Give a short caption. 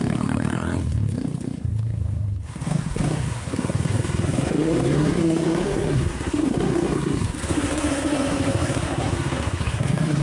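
Off-road trail motorcycle engines running and revving, their pitch rising and falling with the throttle.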